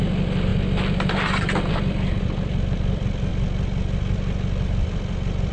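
Plow truck engine idling steadily, with a brief clatter about one and a half seconds in.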